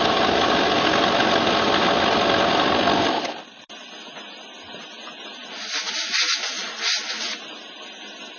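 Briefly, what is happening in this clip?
CNC milling machine running, its spindle turning a small end mill as it cuts a pocket into a metal mould-core plate: a loud, steady machining noise.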